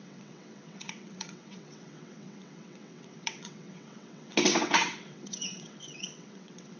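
Aviation tin snips clicking shut a few times as they trim the loose ends of a fishing line binding, then a louder clatter of handling them about four and a half seconds in, followed by a few short squeaks, over a steady low hum.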